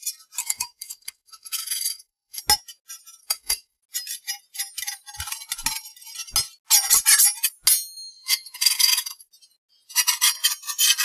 Sound effects > Objects / House appliances
Knives or Swords Scraping Together
Two knifes held together and rattling slightly. Made for that specific moment in a duel where two swordsmen hold their blades together and are still putting pressure on them, creating a very quiet clattering noise. I couldn't find anyone else who had this sound so I recorded it myself.
blade, clatter, clattering, contact, duel, echo, knife, metal, metallic, scrape, scrapping, sword, together